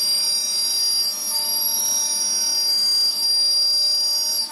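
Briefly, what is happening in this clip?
CNC router spindle running steadily on a ShopBot PRS Alpha.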